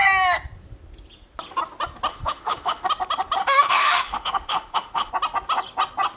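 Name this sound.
chicken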